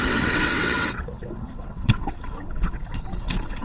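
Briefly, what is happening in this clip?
Scuba diver breathing through a regulator underwater: a hissing inhale alternating with a bubbling rush of exhaled air, about four breaths in slow, even rhythm.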